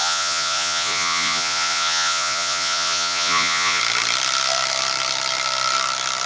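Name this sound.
impact driver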